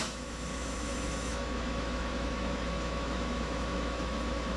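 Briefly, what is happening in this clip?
Electric arc welding on the mini excavator's steel, with a steady machine hum throughout.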